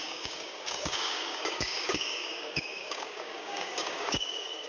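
Badminton rally: several sharp cracks of rackets striking the shuttlecock and of footfalls on the court, with brief high shoe squeaks on the court mat over the steady murmur of an indoor arena crowd.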